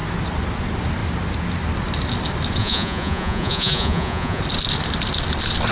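Clusters of small sharp metallic clicks and scrapes as the hooks of a lure are worked out of a barracuda's jaw by hand, over a steady low rumble.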